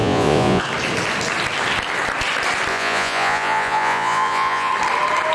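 Grand piano's final chord ringing and dying away, then audience applause starting a little under a second in.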